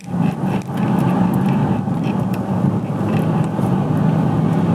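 Car running and moving slowly, heard from inside the cabin: a steady hum with road noise, dipping briefly near the start.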